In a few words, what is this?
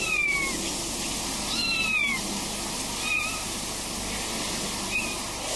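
animal call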